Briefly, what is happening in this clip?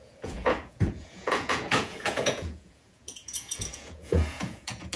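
Irregular clicks, taps and short scrapes of hands working on a pinball machine's dot-matrix display panel, handling its metal mounting nuts and ribbon cable.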